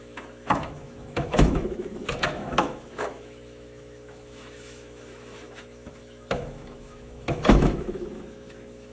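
Wooden bookshelf door being swung shut, with a series of knocks and a deep thud as its ball catch pulls it closed. Another click and heavy thud follow about six and a half to seven and a half seconds in. A steady low hum runs underneath.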